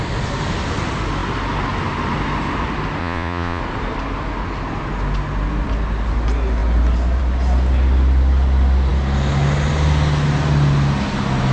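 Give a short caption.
Road traffic passing on a city street beside the sidewalk.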